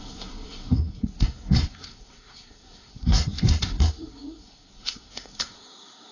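A series of dull, heavy thumps: three in quick succession, then four more about two seconds later, followed by a few light clicks near the end.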